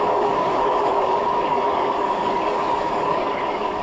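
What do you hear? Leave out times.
Passenger train passing close through a station, its wheels running and clattering on the rails.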